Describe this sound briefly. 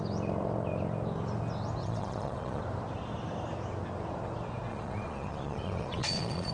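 Outdoor ambience.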